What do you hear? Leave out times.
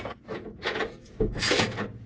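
Hand socket ratchet tightening bumper mounting bolts.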